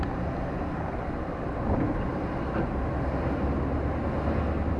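Steady rumble of a car driving, heard from inside, with a sharp click just after the start.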